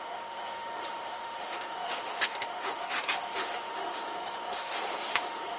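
A knife blade sawing at a rope, a string of short, faint, irregular scrapes starting about one and a half seconds in, over a faint steady hum.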